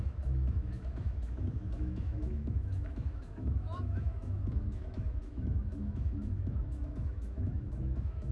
infront ex-casino hause, Glavni trg, Maribor - saturday night